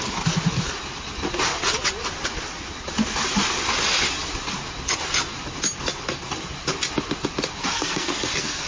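Wet concrete poured by the bucketful into a beam form, sloshing and sliding out of the bucket in several washes, then a quick run of clicks and knocks, several a second, near the end as the fresh mix is worked with a steel bar.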